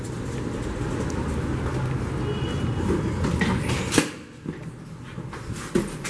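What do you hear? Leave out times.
Rolling suitcase wheels rumbling along a hallway floor.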